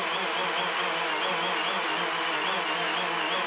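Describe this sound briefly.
Electric brushless motor and propeller of a Mini Talon FPV plane spinning up to a steady whine.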